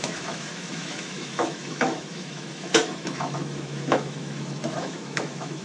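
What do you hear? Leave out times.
Broccoli and carrots sizzling in a wok as they are stir-fried, with a utensil scraping and knocking against the pan.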